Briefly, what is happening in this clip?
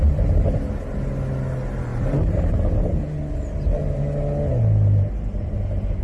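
Porsche 911 (992) Carrera 4S twin-turbo flat-six exhaust heard from the open-top cabin while driving. The engine note climbs and drops again and again as the car pulls and changes gear, over steady wind and road rumble.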